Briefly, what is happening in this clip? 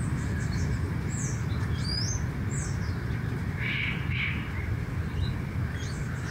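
Flock of small finches chirping faintly: many short, high calls that slide downward.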